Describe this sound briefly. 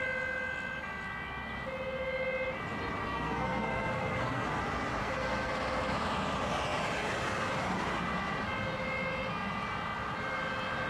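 Fire engine's two-tone siren alternating between a high and a low note over motorway traffic noise, growing louder as the truck approaches.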